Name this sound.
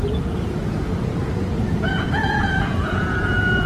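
rooster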